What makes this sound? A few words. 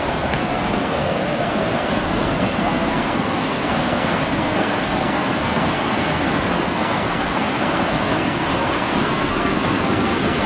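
floodwater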